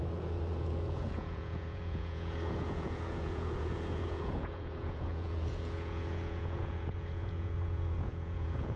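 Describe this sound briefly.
Tohatsu 9.8 hp outboard motor running steadily, pushing an inflatable boat along.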